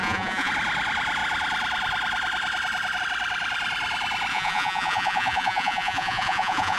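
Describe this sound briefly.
British police car sirens in traffic: rising wails alternating with a fast yelp.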